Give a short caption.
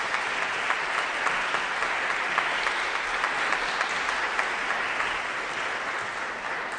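Audience applauding.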